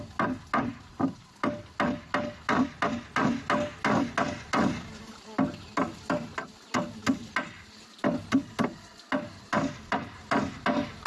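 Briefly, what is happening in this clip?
Steel claw hammer driving nails into wooden boards.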